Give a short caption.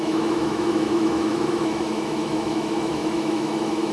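Green beans sizzling in a hot pot while a wooden spoon stirs them.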